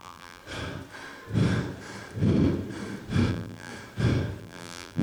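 A winded professional wrestler breathing heavily into a handheld microphone: about six short, hard breaths, a little under a second apart, starting about half a second in.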